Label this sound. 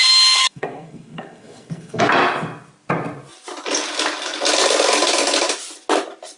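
router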